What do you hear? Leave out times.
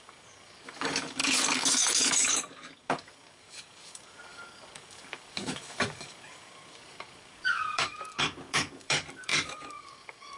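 Hand tools clinking and knocking on the metal parts of a Maytag model 72 engine as it is taken apart.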